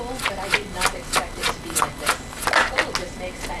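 A deck of paper word cards being shuffled by hand: a steady run of short flicks, about three a second, one louder than the rest about three seconds in.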